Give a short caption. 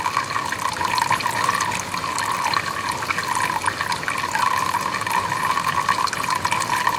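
Thin stream of water running steadily from a black plastic pipe spout and splashing below, a continuous trickling, filling sound.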